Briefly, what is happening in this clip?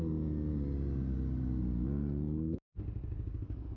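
Motorcycle engines running at low revs.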